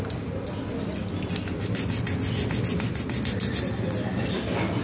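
Knife blade scraping and sawing into a dry, papery, already-hatched praying mantis egg case: a quick run of small scratchy crackles that grows busiest midway and dies off near the end.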